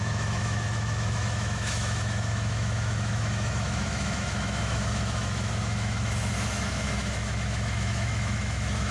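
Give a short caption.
Freight diesel locomotive engines running with a steady deep rumble.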